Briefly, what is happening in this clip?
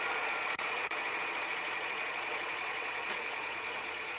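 Electric bike's 1600 W mid-drive motor whining at high speed through the chain and gears with the rear wheel off the ground.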